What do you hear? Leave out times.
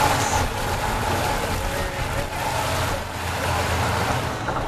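Yamaha outboard motor on a small aluminium jon boat running at low speed as the boat passes, a steady low drone.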